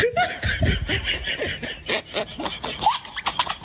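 A person laughing in a run of short, quick bursts, loudest in the first couple of seconds.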